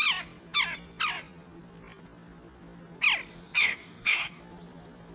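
Red-bellied woodpecker calling: two sets of three sharp calls, each dropping steeply in pitch, about half a second apart.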